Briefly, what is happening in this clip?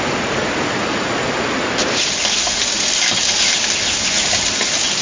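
Steady rush of a forest stream, with insects calling over it in high steady tones.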